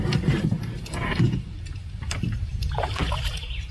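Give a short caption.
Knocks and clatter of fishing gear handled in a small boat as a landing net is picked up.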